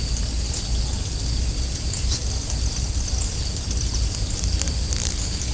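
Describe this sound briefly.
Steady high-pitched drone of insects calling in the garden, over a constant low rumble, with a few faint clicks.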